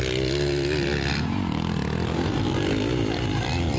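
Motocross dirt bike engines revving hard, the pitch rising and falling with the throttle as a bike passes close, with other bikes running on the track behind.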